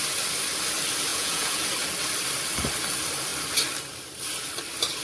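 Boiling water poured into a hot pan of stir-fried shrimp and luffa, hissing and sizzling steadily, then dying down about three and a half seconds in. A couple of light clicks follow near the end.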